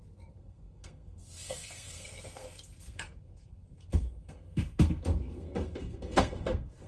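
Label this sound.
kitchen tap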